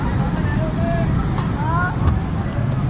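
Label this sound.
traffic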